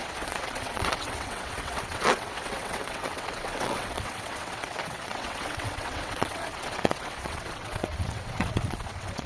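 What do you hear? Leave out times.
Steady rain falling on rocky ground and muddy puddles, with scattered sharper drop clicks.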